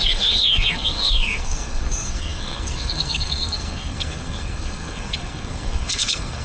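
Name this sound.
songbird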